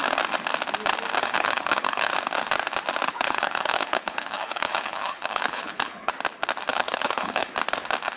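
Ground fountain firework spraying sparks: a loud, steady hiss thick with fine crackling.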